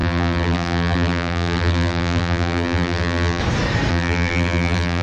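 Steady city street traffic rumble: a continuous, even low noise with no breaks.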